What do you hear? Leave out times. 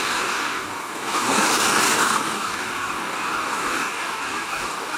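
Sea waves washing onto a shore.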